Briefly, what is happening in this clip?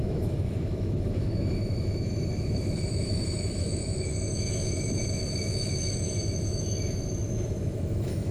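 ED4MK electric multiple unit heard from inside a passenger car: the steady low noise of the train running on the rails.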